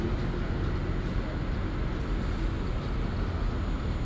Ln., Chang’an W. Rd., Taipei City - The streets of the morning
The streets of the morning, traffic sounds, bird
Binaural recordings